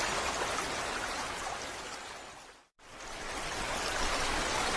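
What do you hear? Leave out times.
Steady rush of running, trickling water.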